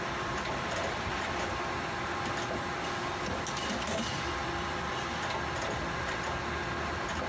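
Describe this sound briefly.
Industrial rotary machine running steadily, with a continuous hum and a dense stream of small mechanical clicks.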